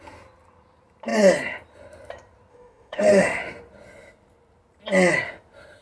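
A man's loud grunting exhales, three of them about two seconds apart, each falling in pitch, one with each rep of bent-over dumbbell rear delt raises.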